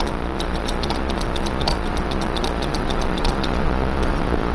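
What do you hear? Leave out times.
Hydraulic bottle jack in a homemade press being pumped.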